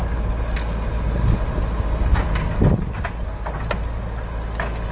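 JCB 3DX backhoe loader's diesel engine running under load as the backhoe dumps soil into a tractor trolley. Scattered clunks and knocks, with a louder thud about two and a half seconds in.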